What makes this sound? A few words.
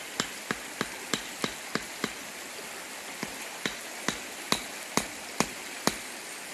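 wood chopping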